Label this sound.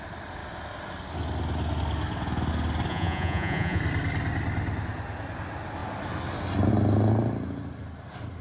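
truck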